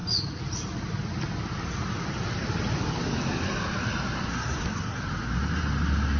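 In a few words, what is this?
motor vehicle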